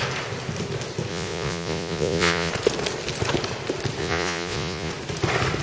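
Hoofbeats of a shod horse moving on the dirt footing of an indoor arena: a continuous, rhythmic run of soft thuds and clicks.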